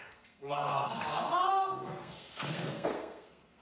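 Young men's voices making drawn-out vocal sounds that slide up and down in pitch, with no clear words. A sudden sharp sound opens it and another comes just before the end.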